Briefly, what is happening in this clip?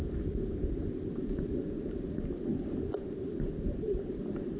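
Muffled underwater sound of shallow seawater.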